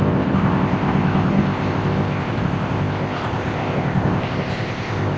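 Strong storm wind blowing steadily through bare trees during a snowstorm, an unbroken rushing noise.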